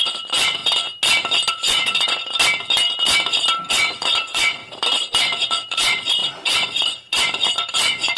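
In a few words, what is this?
metal striking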